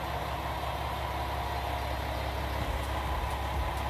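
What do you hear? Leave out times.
Diesel engine of a KiHa 120 railcar idling steadily, the car standing at the platform with its doors open.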